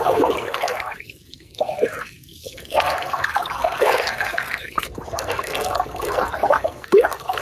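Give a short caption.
Small waves lapping and splashing irregularly against shoreline rocks.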